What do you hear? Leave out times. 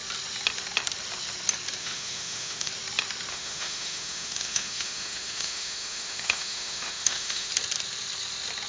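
LEGO Technic Great Ball Contraption module with a scissor lift and ratchet lifter running. A small electric motor hums steadily under a dense clatter of plastic gears, chain links and ratchet clicks.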